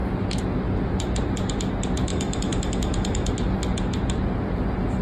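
Plastic buttons on an e-bike's handlebar display control pad clicking as they are pressed: two single clicks, then a fast even run of about two dozen presses over some three seconds as the settings menu is stepped through parameter by parameter.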